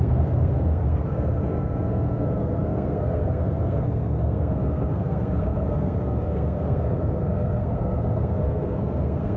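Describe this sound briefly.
Yamaha MT-07's 689 cc crossplane parallel-twin engine pulling steadily in sixth gear at highway cruising speed of about 110 km/h, a constant low drone with a steady high whine over it.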